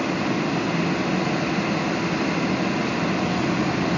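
Steady, low drone of distant engine noise with a faint hum in it.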